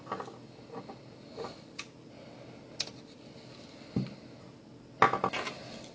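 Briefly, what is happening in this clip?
A car part and small objects handled by hand on a wooden tabletop.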